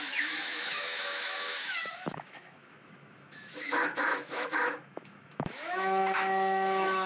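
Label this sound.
electric drill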